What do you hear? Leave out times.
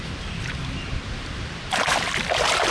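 A hooked largemouth bass splashing and thrashing at the boat's side as it is landed by hand.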